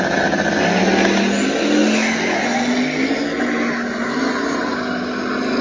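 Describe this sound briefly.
Drag-race car engine at full throttle on a run down the strip.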